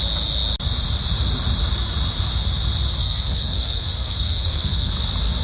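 Crickets chirping steadily in a continuous high-pitched drone, with a faster pulsing chirp above it. The sound drops out for an instant about half a second in, then carries on.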